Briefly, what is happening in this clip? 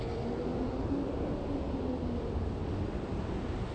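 City road traffic on rain-wet streets over a steady low rumble.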